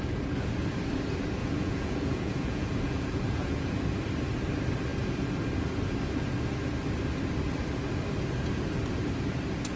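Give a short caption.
Cockpit noise of a C-17 Globemaster III taxiing: a steady rush of its four turbofan engines at low power mixed with ventilation hiss.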